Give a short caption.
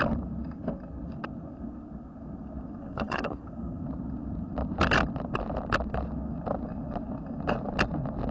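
Steady low rumble of a bicycle being ridden, picked up by a camera mounted on the handlebars.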